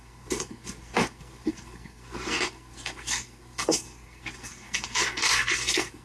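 Cardboard box being opened by hand: a few knocks and taps as the lid is worked loose and lifted off, the sharpest about a second in, then paper rustling near the end as the wrapping inside is folded back.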